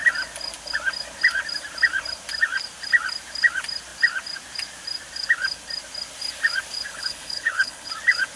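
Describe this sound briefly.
Outdoor animal chorus.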